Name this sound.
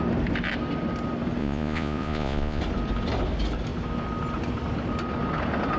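bulldozer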